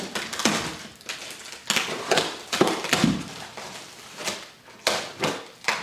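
Plastic wrapping crinkling and a cardboard box being pulled about and handled: a run of irregular rustles and scrapes with a few duller knocks.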